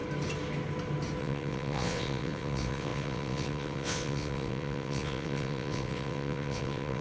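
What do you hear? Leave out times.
A 1904 lathe running, its four-jaw chuck spinning a cast block while the tool faces it: a steady mechanical hum with irregular light ticks and clinks.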